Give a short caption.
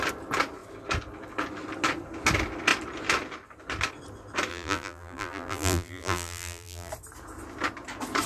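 Footsteps and handling rustle while walking through a shop.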